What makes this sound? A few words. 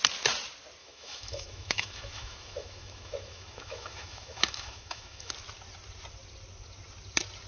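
plant material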